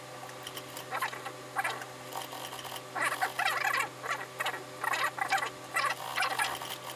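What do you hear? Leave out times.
Suit trouser fabric rustling and scratching in irregular bursts as it is handled and smoothed at a sewing machine, over a steady low hum.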